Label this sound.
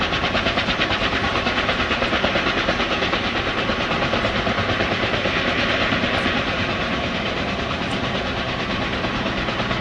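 helicopter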